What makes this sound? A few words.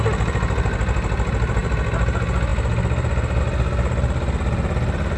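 tractor engine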